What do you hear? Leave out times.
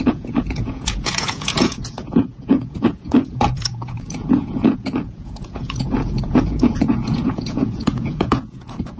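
Dry orange clay crunching as chunks are bitten off and chewed, a dense run of sharp, brittle crunches.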